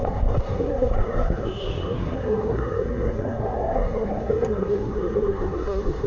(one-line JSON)
{"title": "Mikocheni B, Dar es Salaam, Tanzania - Early morning from the roof of CEFA, suburban Dar es Salaam", "date": "2016-10-22 04:44:00", "description": "Just before sunrise, recorded with a zoom X4 from a rooftop. Nice local ambiances of the neighbourhood, with several muezzin singing in the distance, some roosters and the sounds of the streets making up around.", "latitude": "-6.75", "longitude": "39.24", "altitude": "10", "timezone": "Africa/Dar_es_Salaam"}